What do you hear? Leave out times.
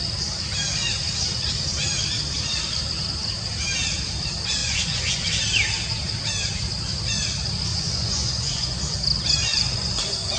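Tropical forest ambience: a steady high-pitched insect drone, with birds chirping in short, repeated bursts over it and a low rumble underneath.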